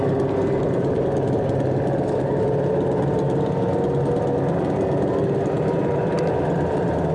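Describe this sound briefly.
Engines of several small winged sprint cars running together in a steady, layered drone on a dirt oval.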